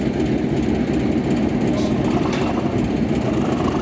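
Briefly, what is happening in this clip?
Class 37 diesel locomotives' English Electric V12 engines running steadily as the locomotives come up and pass close by with a train.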